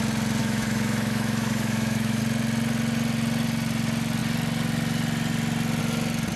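Small engine of a ride-on backyard GE switcher model locomotive running steadily with an even, fast pulse as it hauls a car of logs.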